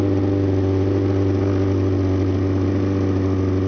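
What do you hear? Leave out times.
Ski-Doo snowmobile engine running steadily under throttle.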